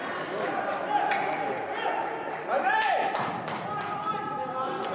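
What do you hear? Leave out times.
Players and spectators shouting and calling in a large, echoing indoor soccer hall, with a few sharp thumps of the ball being kicked.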